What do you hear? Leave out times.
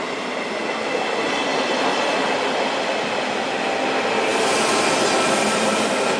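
SBB NPZ Domino regional electric train running past close by, growing louder as it approaches into a steady rush of wheel and running noise with a faint steady whine.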